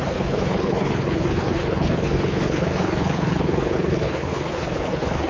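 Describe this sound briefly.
An engine running with a steady, pitched hum over a low rumble.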